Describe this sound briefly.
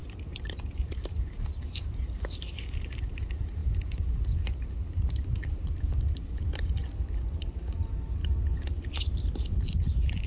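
Tortoiseshell cat licking and lapping a lickable paste treat from a squeezed tube, making many quick, wet tongue clicks.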